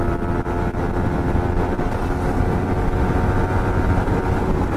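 Motorcycle engine running at a steady road speed, its pitch holding level, over a dense low rumble of wind and road noise.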